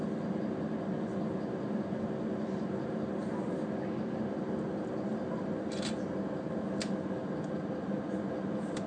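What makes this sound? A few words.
room tone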